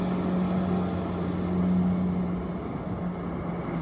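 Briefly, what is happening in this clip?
Mahindra Thar 4x4's engine running at high revs as its wheels churn through a wet, muddy field.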